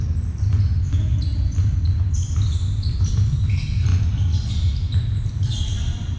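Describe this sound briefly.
Basketball game on an indoor court: sneakers squeak on the floor in many short, high chirps and the ball bounces, over a steady low rumble.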